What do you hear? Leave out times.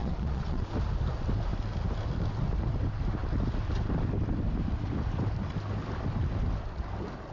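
Wind buffeting the microphone and water rushing along the hull of a Hobie Holder 14 sailboat under way.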